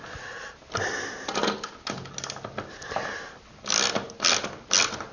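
Ratchet socket wrench clicking as a nut is tightened onto a quarter-inch bolt. It is soft and irregular at first, then a quick run of sharp clicks over the last two seconds.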